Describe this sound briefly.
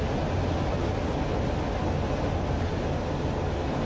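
Steady running noise inside a bus at speed on the concrete guide tracks of the O-Bahn guided busway: a low drone of engine and tyres rolling on concrete.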